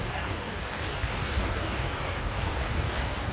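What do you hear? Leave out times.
Wind buffeting the microphone in a steady low rumble, with waves and water rushing along the hull of a small sailboat under sail, swelling into a few louder swishes.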